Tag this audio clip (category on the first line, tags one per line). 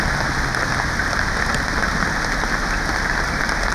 Soundscapes > Nature
nature
field-recording
soundscape
natural-soundscape
alice-holt-forest
modified-soundscape
artistic-intervention
Dendrophone
weather-data
raspberry-pi
data-to-sound
sound-installation
phenological-recording